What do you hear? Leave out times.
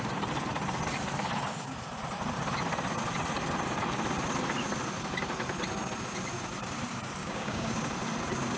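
Crawler bulldozer's diesel engine running under load as it pushes earth with its blade.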